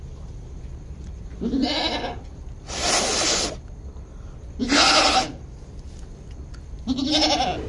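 Goat bleating four times, short calls a second or two apart, some of them harsh and raspy.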